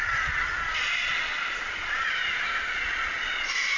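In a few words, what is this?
birds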